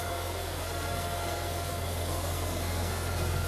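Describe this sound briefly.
An airport ground-support vehicle's engine idling steadily: a low drone with a steady whine over it, growing slowly louder.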